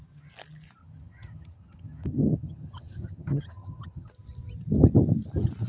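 Gusts of wind buffeting the microphone, starting about two seconds in and strongest near the end, over a faint low hum. Faint high chirps can also be heard.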